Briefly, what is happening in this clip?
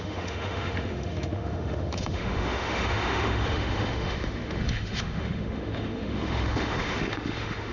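Wind buffeting the microphone over small waves lapping on a rocky shore.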